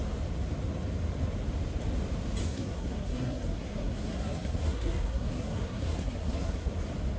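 Freight train autorack cars rolling past, a steady heavy rumble of wheels on rail with a sharp click about two and a half seconds in.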